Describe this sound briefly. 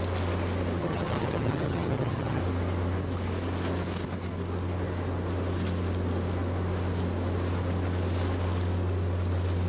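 Passenger ferry Azalea Maru's engines droning steadily, heard on deck as she comes alongside the quay, with wind across the microphone and water rushing along the hull.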